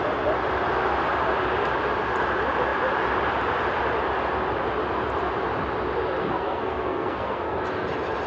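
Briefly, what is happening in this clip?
Airbus A380-841's four Rolls-Royce Trent 970 turbofans running at low taxi power as the airliner rolls toward the runway.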